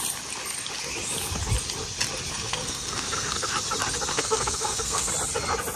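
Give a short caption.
A pack of dogs on the move, panting, with small clicks and scuffs throughout.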